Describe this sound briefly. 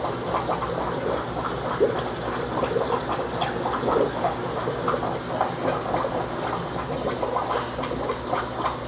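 Aquarium water bubbling and gurgling steadily, with dense small splashing crackles, over a low steady hum.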